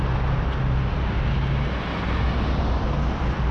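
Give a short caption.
Road traffic on a multi-lane road: a steady wash of tyre and engine noise, with the hum of passing vehicles swelling and fading.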